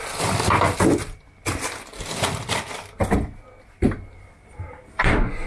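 Food packages and containers being handled and put onto refrigerator shelves: a series of short rustles and knocks with pauses between them, and a louder thump near the end.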